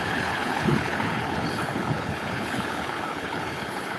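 Two-car diesel railcar running on its engine as it pulls away, the sound easing slowly as it recedes.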